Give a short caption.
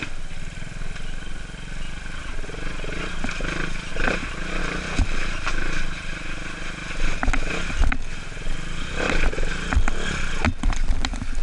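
AJP PR3 240 enduro motorcycle's single-cylinder engine running and revving up and down over rough, rocky ground, with frequent knocks and clatters from the bike striking rocks and roots.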